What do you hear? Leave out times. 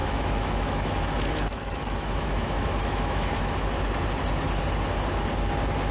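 Hand wrench and socket clinking against the alternator bracket and bolts of a CAT C15 diesel as the bolts are loosened.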